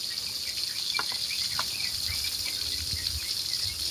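Stone pestle crushing and grinding salt in a stone mortar (ulekan and cobek), with a few short knocks of stone on stone, over a steady high hiss.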